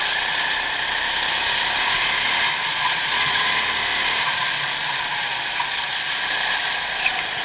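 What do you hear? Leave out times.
Go-kart motor running as the kart laps a track, its pitch repeatedly rising and falling with speed, over a steady mechanical rattle.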